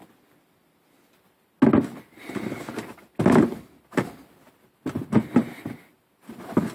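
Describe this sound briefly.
Sneakers being handled and set down against a cardboard shoebox.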